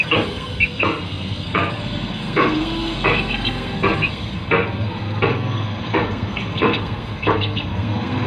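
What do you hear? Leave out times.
Ducklings peeping.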